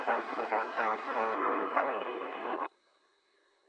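Talk heard through the aircraft's radio and intercom, thin with no low end, cutting off suddenly about three seconds in to near silence.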